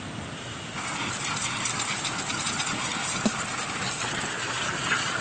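Pressure washer spray hissing, then about half a second in growing louder and crackly as the jet blasts mud off a surface.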